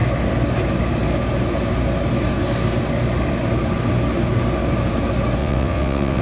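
Steady machine hum of workshop equipment with a faint constant tone, and a few short hisses between about a half and two and a half seconds in.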